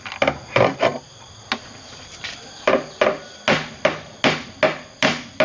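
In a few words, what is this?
hammer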